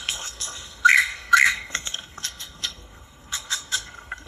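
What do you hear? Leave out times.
Superb lyrebird singing a varied run of calls: quick repeated falling notes.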